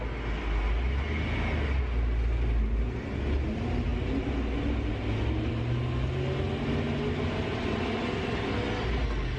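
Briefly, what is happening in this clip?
Chevy 350 V8 in a 1969 Jeep M715 accelerating under load, heard from inside the cab. The engine pitch climbs and falls back as the manual gearbox is shifted up.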